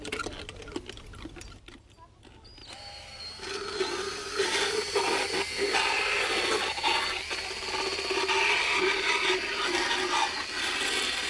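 After a few light clicks, an electric power dental float starts up about two and a half seconds in and runs steadily, filing down a horse's teeth.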